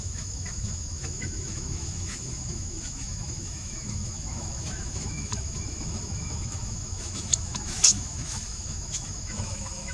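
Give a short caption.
Forest ambience dominated by a steady high-pitched insect drone in two close pitches, with faint short bird chirps now and then. A few sharp clicks stand out.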